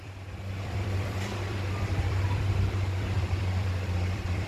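Steady low hum with a fainter higher hum line above it, over a background hiss; the hum drops away near the end.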